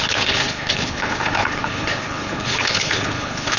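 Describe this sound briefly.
Irregular clicking and clattering of a hand-cranked kinetic model as its wire crank turns the homemade mechanism.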